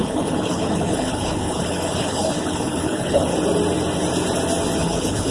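Steady low hum of a Kenworth T800 dump truck's diesel engine as it drives past, muffled through a closed window and mixed with room hum and hiss.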